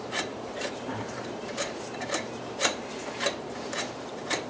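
A lug nut being turned by hand onto a wheel stud through a plastic-shell rear wheel weight: faint, irregular little clicks and rubbing, about a dozen over the few seconds.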